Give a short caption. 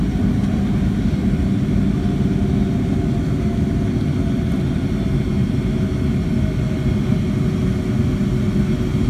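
Cabin noise inside a Boeing 757-200 taxiing after landing: a steady low rumble from the idling turbofan engines and the rolling airframe, with a faint steady hum and a faint tone that slowly falls in pitch.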